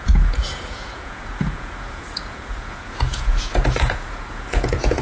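Computer keyboard typing: a couple of single keystrokes, then quick runs of key clicks about three seconds in and again near the end, as a web address is typed.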